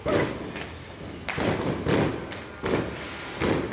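Firecrackers going off in a string of separate loud bangs, about six in four seconds at uneven intervals.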